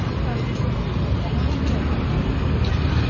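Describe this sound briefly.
Street ambience: a steady rumble of road traffic with people's voices in the background.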